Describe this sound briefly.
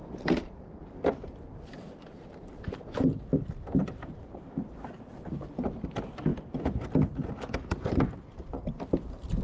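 Irregular knocks and clicks on a fishing kayak, with no steady rhythm, as gear is handled while a fish is brought up.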